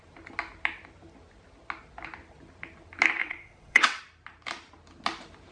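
Plastic clicks, taps and scrapes of a four-blade fan propeller being seated on the motor shaft and its plastic spinner cap screwed on by hand, with two louder clatters about three and four seconds in.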